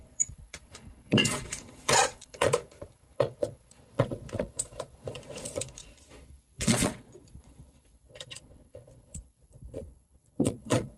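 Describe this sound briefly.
Small screwdriver working the screws on a Seagate ST-225 hard drive's metal casing: irregular clicks, taps and short scrapes of metal on metal, a few louder knocks among them.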